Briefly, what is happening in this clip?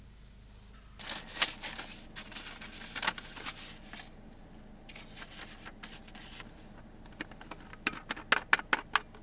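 Coffee beans rattling and clicking in a small metal hand-roasting pan shaken over a camp gas stove, with more metallic clinks and a dull knock as the beans are handled in a metal cup.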